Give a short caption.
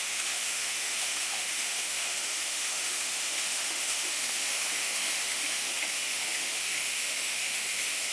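Steady rush of falling water: small cascades pouring over stepped rocks and a wooden water wheel and splashing into a shallow pool.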